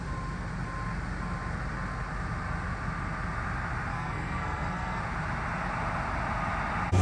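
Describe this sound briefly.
Heavy cleanup machinery working: a low diesel engine hum.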